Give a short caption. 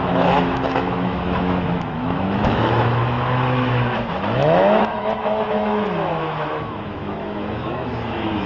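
Several small demolition-derby cars' engines running and revving at once, their pitches overlapping.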